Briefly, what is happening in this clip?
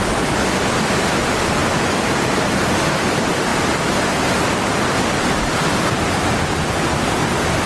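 Flash-flood runoff, thick with mud, rushing and churning through a desert wash: a loud, steady, unbroken rush of water.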